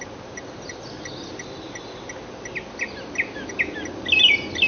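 Male Japanese thrush singing: about halfway through a loud whistled phrase begins, a run of quick rising notes followed by repeated stepped two-note figures and ending in high rapid notes. Beneath it a faint even ticking repeats about three times a second.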